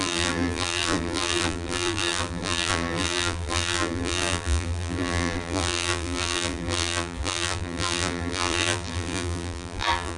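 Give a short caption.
Maroon Scotch-Brite hand pad rubbed in one direction over a stainless steel watch bracelet, brushing lines into the steel.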